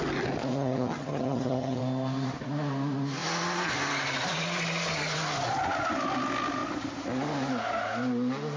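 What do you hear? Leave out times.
Rally cars driven flat out on a tarmac stage, one after another: engines revving hard, the pitch climbing and dropping again and again through gear changes, with tyres skidding and squealing through the corners.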